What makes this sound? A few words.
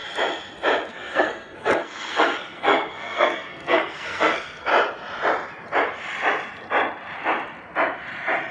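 model train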